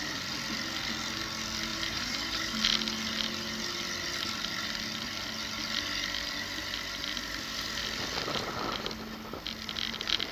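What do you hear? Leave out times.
SUV driving slowly over sand: the engine runs steadily under rumbling tyre and body noise.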